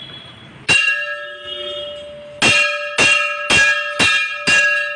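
Large hanging temple bell struck by its clapper: one strike, then after a pause five more at about two a second, each ringing on into the next.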